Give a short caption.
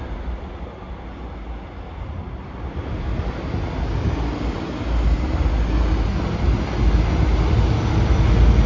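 A passing vehicle.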